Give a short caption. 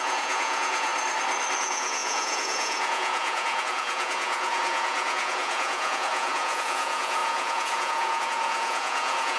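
Small benchtop metal lathe running, spinning an aluminum workpiece being turned down, with a steady whine from its motor and gearing.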